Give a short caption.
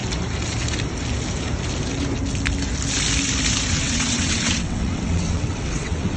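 Splash pad ground jets spraying water in spurts.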